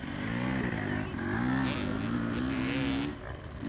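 Dirt bike engines revving on a motocross track, the pitch climbing and falling several times as the throttle opens and closes, easing off briefly about three seconds in.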